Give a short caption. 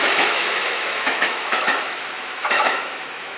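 JR 205 series commuter train pulling out of the station, its traction motors whining and rising steadily in pitch as it accelerates.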